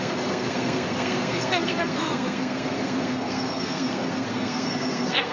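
Subway train running, a steady rumble and hum, with a thin high whine joining in the second half. The rumble drops off suddenly just before the end.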